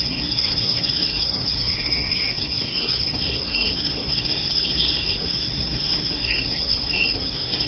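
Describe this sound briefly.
Savanna dawn chorus: a steady high-pitched insect trill runs underneath many short bird chirps and trills.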